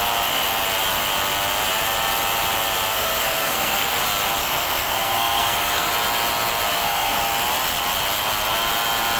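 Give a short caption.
Two-stroke Stihl chainsaws running at high revs while cutting a log, the engine pitch repeatedly sagging and picking back up as the chains bite into the wood.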